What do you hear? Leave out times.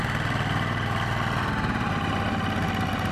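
Single-cylinder diesel engine of a two-wheel walking tractor running steadily under load as it drags a loaded trailer through paddy mud.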